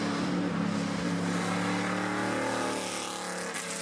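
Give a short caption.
Racing car engine at speed.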